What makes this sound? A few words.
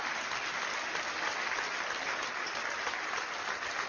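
applause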